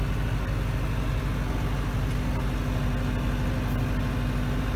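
Branson 5025C compact tractor's diesel engine running steadily at about 1,500 rpm while pulling an arena drag, heard from inside the cab as an even low drone with a constant hum.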